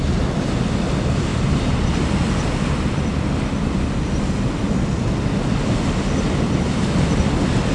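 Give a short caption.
Wind buffeting the microphone over the steady low drone of a general cargo ship's engine.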